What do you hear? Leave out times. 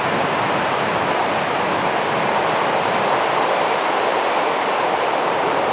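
Sea surf washing onto a beach.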